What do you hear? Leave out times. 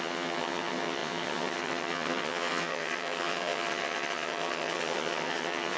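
2004 Toyota 4Runner engine idling.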